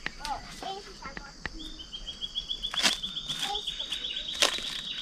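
Forest ambience: a steady high insect drone with a rapid, evenly pulsed high trill from about two seconds in, lasting nearly four seconds, and a few sharp clicks and knocks.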